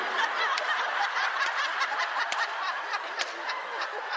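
A large audience laughing loudly, many voices at once, with scattered sharp claps.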